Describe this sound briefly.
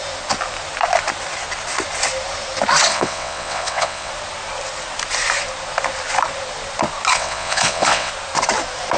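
Camping gear being handled and set out: a run of separate clicks, knocks and light scrapes of small objects.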